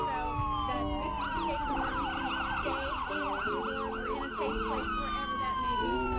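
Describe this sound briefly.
Several emergency vehicle sirens sounding at once, loud and overlapping: slow wails that rise and fall.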